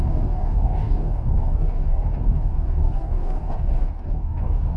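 Inside the cabin of a Volkswagen Gol with a 1.6 CHT engine driving on a wet road: a steady, low rumble of engine and tyres, with faint scattered ticks.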